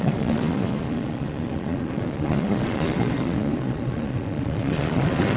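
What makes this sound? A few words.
freight train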